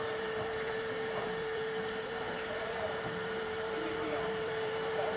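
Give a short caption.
A steady single-pitched hum held unbroken throughout, over the rushing noise and faint murmur of a crowded hall.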